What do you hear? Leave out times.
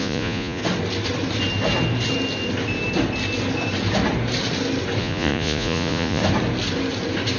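Automatic paper plate (pattal-dona) making machine running, its press dies cycling with repeated knocks over a steady machine hum as pressed plates come out on the conveyor.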